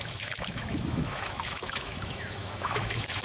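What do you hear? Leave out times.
Water sloshing and splashing as legs wade through shallow water, with a few sharper splashes, over a low rumble of wind on the microphone.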